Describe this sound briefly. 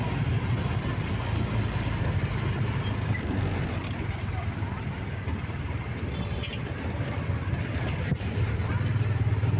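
A vehicle engine runs loud and steady with road noise, heard from on board while moving.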